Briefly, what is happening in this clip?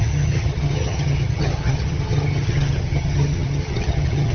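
Passenger train coaches rolling slowly along the track as the train pulls into the station: a steady low rumble with occasional faint clicks.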